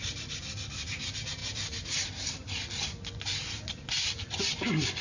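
Dried patching plaster on a wall being rubbed smooth by hand, heard as repeated scratchy sanding strokes: quick short rubs at first, then a few longer strokes. A brief low falling tone comes near the end.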